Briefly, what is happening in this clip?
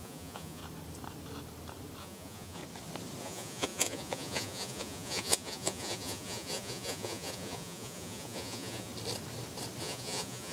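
Flint knife slicing a narrow strip from a piece of deer rawhide.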